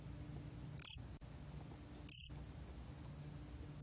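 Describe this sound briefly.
곰귀뚜라미 cricket calling at 23 °C.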